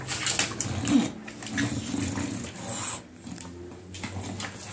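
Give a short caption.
English bulldog breathing noisily and snuffling over a bowl of raw food, in irregular bursts.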